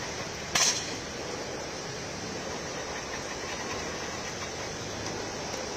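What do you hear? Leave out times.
Heavy rain falling steadily as an even hiss.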